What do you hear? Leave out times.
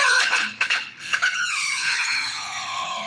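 Green amazon parrot imitating a crying baby.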